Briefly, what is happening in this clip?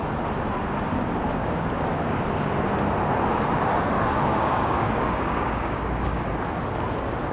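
City street ambience on a sidewalk.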